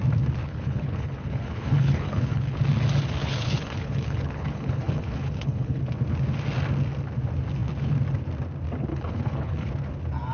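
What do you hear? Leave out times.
Heavy rain beating on a moving car, heard from inside the closed cabin, over the steady low rumble of the car driving. The rain swells louder a few times.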